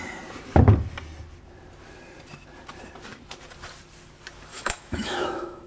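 Wooden parts of a homemade belt sander knocking and scraping as they are lifted and taken apart by hand: one sharp knock about half a second in, then light clicks and a scrape near the end.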